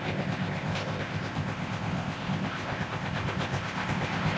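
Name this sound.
steam locomotive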